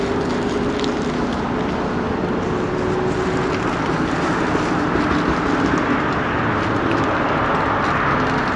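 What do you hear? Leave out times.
Steady distant engine rumble with faint droning tones that drift slightly in pitch.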